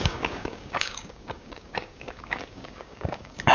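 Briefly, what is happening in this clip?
Close-miked chewing and biting of steamed chicken momos, with wet mouth clicks and smacking throughout.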